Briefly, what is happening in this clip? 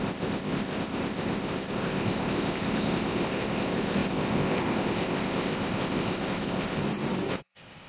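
Crickets chirping in a fast, continuous pulsed trill that swells and fades in stretches.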